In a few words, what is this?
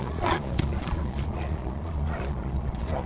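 dog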